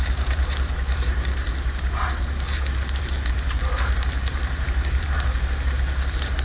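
Steady low rumble of a gas burner flame under a pot of steaming seafood, with light crackling scattered through it.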